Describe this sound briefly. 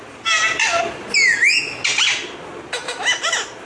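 Pet parakeet calling.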